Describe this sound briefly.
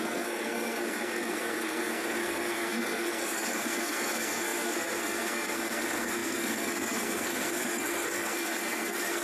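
Small lathe running steadily while an insert tool takes a cut on the outside of an acetal (POM) plastic nut.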